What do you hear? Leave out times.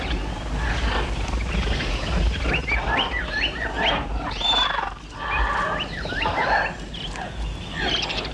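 Dense jungle soundscape: many short bird chirps and animal-like cries, one after another, over a steady low rumble.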